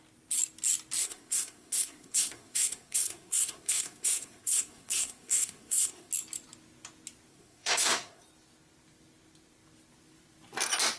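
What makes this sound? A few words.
ratchet wrench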